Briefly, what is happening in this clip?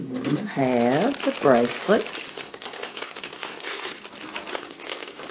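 Plastic jewellery packaging crinkling and rustling steadily as pieces are handled.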